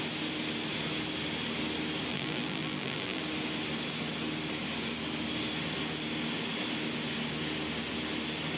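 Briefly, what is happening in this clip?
Twin piston engines and propellers of a light twin-engine aircraft droning steadily, heard from inside the cockpit. A high whine rides on the drone and swells and fades slowly.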